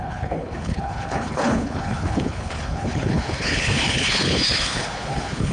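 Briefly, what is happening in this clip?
Floating steel shipping container going under beside a concrete quay wall.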